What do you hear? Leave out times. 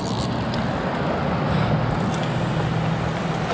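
Creek water flowing steadily.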